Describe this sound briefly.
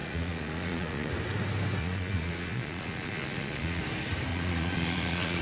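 Steady engine hum of road traffic, with faint voices in the background.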